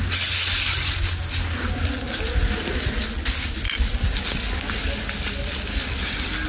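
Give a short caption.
Thin black plastic sheet crinkling and rustling as it is folded and creased by hand, over a low rumble of wind on the microphone.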